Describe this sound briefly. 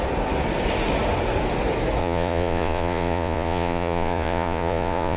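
Steady mechanical noise, even in level and strongest in the low and middle range, with faint voices and occasional faint clicks over it.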